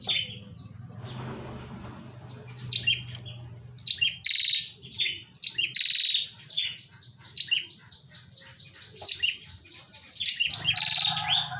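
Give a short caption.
Caged female red-headed prenjak calling.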